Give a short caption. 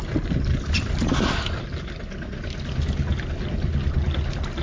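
Steady low rumble of a fishing boat at sea.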